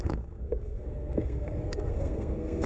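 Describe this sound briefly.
Riding an electric bicycle.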